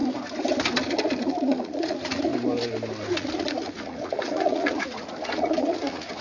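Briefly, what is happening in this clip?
Many pigeons cooing together in a loft, a continuous overlapping chorus of low calls.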